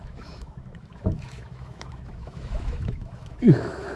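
Steady low rumble of wind and the small wooden fishing boat while a caught barracuda is being unhooked on deck. A short downward-sliding tone sounds about three and a half seconds in, with a fainter one earlier, followed by a brief hiss.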